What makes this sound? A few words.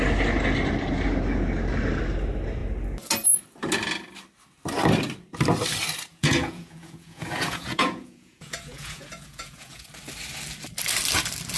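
wind, oven door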